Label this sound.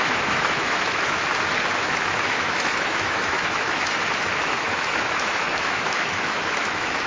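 audience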